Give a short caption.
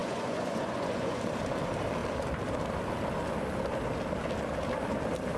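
Diesel engine of a Kenworth T800 water truck running while water gushes from its rear spray heads and splashes onto gravel, a steady rushing hiss over the engine.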